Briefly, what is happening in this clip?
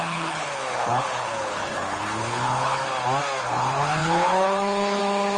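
Stihl MS170 chainsaw, a small two-stroke, carving into a wooden post: the engine revs up under the cut and drops back to idle several times.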